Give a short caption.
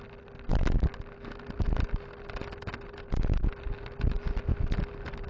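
Wind buffeting the microphone of a camera travelling along a paved path.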